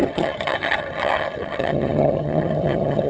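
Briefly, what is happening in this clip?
Longboard wheels rolling on asphalt, a steady rumble.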